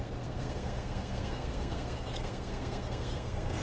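Colored pencil scratching softly on paper as it shades in a drawing, faint over a steady low hum.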